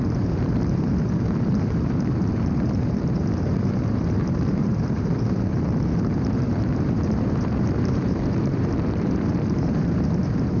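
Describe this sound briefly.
Ultralight trike in flight.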